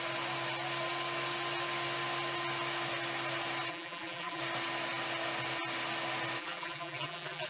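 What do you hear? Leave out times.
Vevor portable metal-cutting bandsaw running steadily as its blade cuts through a short piece of metal pushed into it by hand.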